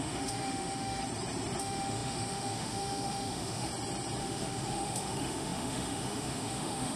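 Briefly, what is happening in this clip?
CC201 diesel-electric locomotive running at low power as it moves slowly along the track: a steady engine rumble with a steady whine above it, and a few short sharp clicks.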